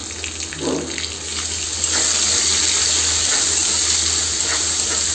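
Wet garlic paste and rice sizzling in hot ghee and mustard oil in a metal kadai, stirred with a metal spatula; the sizzle grows stronger about two seconds in and then holds steady.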